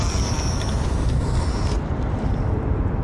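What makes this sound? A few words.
fishing reel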